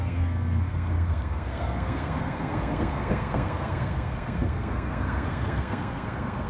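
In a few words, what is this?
traffic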